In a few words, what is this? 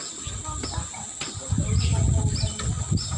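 bird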